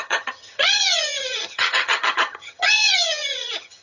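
Pet cockatoo giving two drawn-out, cat-like meow calls of about a second each, each rising then falling in pitch, with short clicks in between.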